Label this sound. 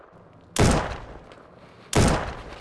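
gun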